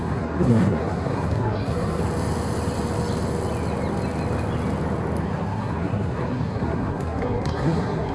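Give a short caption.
Flux sizzling with faint scattered crackles as a soldering iron heats a twisted wire splice and solder is fed in, over a steady background hiss.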